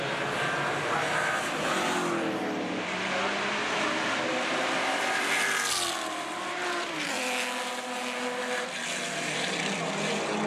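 Race car engines running at speed as several cars pass, their notes rising and falling. About halfway through, the 1971 Pontiac Trans-Am's 8.1-litre (496 ci) Pontiac V8 passes close by, its note climbing and then dropping away.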